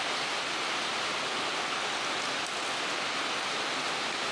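Steady, even hiss with a single faint tick about two and a half seconds in.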